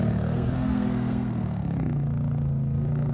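SUV engine working hard under load as it tows a boat trailer up soft beach sand. The revs sit high, drop a step about one and a half seconds in, then hold steady.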